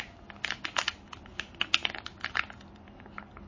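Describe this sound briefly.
Foil sauce pouch crinkling and crackling as it is squeezed and worked by hand to empty its contents into the noodle bowl, in irregular clusters of sharp crackles.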